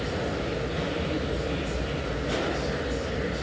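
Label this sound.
furnace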